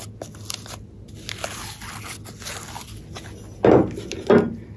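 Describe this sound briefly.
Glossy slime topped with glitter being poked and pulled by fingers: faint sticky crackling and clicking that grows busier.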